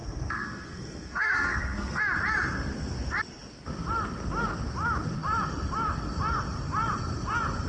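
Crows cawing: a few loud caws, then after a short break a run of about nine fainter, evenly spaced caws, over a low outdoor rumble.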